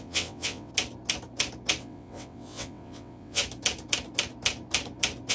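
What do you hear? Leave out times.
Typing on a 1951 Smith Corona Silent manual typewriter.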